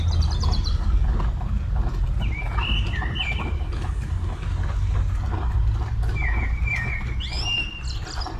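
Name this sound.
bird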